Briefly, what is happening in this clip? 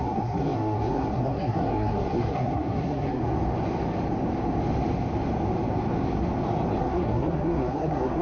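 Steady interior running noise of a Kawasaki Heavy Industries C151 metro train travelling through a tunnel: a continuous rumble of wheels on rail and tunnel roar inside the carriage.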